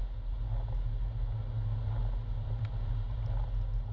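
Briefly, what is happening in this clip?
Porsche 997 flat-six engine running at a steady low drone while driving, heard from inside the cabin. Tyre hiss from the wet road surface sits beneath it.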